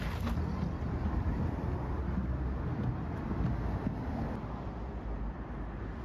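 Steady low outdoor rumble with a hiss above it, easing off gradually over the last few seconds.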